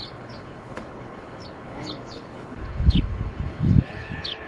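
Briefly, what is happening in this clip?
Livestock bleating.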